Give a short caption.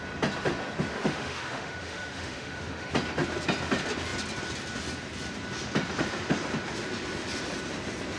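Freight train of covered hopper and tank cars rolling past close by: a steady rumble of wheels on rail.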